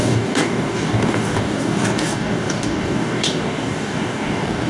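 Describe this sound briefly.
Cardboard tablet box handled on a desk: scattered light knocks and taps as it is set down and turned over.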